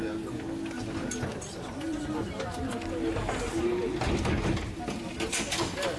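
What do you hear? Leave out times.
People talking in a crowded passenger car that carries them up the hill.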